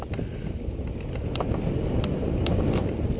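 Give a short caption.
Wind buffeting the microphone of a helmet-mounted action camera as a mountain bike rolls down a dirt trail, a steady low rumble. A few sharp clicks stand out from the rumble.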